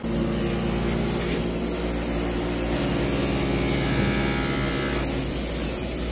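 Electric demolition hammer running steadily as it chips away tile and concrete. It cuts off suddenly near the end.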